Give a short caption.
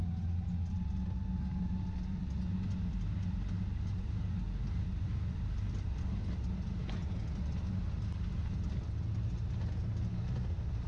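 Side-by-side utility vehicle's engine running steadily under way on a rough dirt track, heard from inside the enclosed cab as a continuous low drone, with a few faint knocks from bumps in the track.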